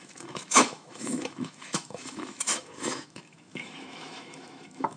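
A person biting into and chewing boiled corn on the cob: a bite right at the start, then chewing with scattered sharp crunches and clicks.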